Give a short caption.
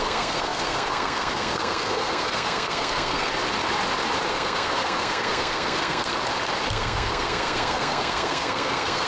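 Steady patter of falling rain.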